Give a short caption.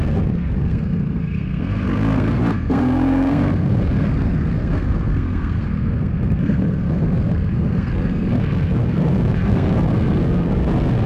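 Dirt bike engine revving up and down under hard riding, heard close from the rider's helmet camera.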